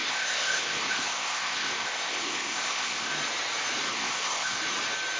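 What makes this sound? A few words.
vacuum cleaner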